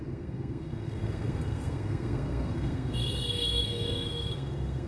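Street traffic of passing motorbikes: a steady low engine rumble, with a sharp click at the very start and a high-pitched tone lasting about a second and a half from about three seconds in.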